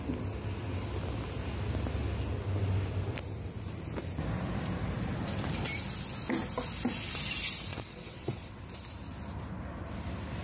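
A car tyre puncture being repaired with a string plug tool: several sharp clicks and taps of the tool working in the tread, with a hiss of air for about two seconds around the middle, over a steady low hum.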